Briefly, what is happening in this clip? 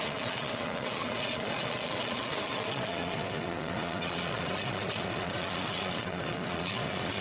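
Tractor engine running steadily while pulling a toolbar of John Deere 71 planter units through dry clay soil.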